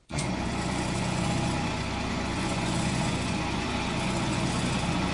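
Wood lathe running steadily while a skew chisel shaves the turned tenon down to size. The sound starts abruptly just after the start and holds level, a low motor hum under a steady hiss.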